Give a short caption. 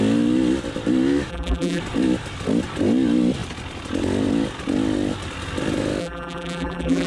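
KTM 300 TPI two-stroke dirt bike engine ridden off-road, the throttle opened and shut over and over so the revs rise and fall in short bursts.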